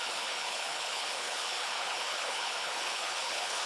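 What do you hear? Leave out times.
Blackboxx "Silver Flower" 12-inch silver firework fountain burning, giving a steady, even hiss of spraying sparks.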